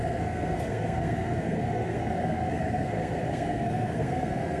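Steady whirring background noise, as of a fan or motor running, at an even level, with two faint short ticks, one just under a second in and another about three and a half seconds in.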